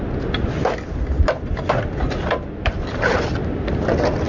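A shovel and a short hand pick scraping and striking dirt and stones while filling a pothole in a gravel road: a string of irregular knocks and gritty scrapes, about one every half second or so.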